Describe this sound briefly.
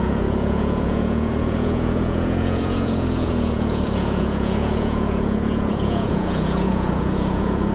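Onboard sound of a rental go-kart's engine under way, running steadily while its pitch rises and falls gently through the corners.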